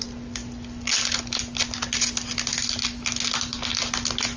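Crinkling and crackling of a trading-card booster pack wrapper being handled: a quick run of small, sharp crackles.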